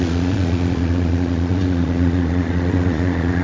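Steady low drone of ship engines. A faint high whine joins in near the end.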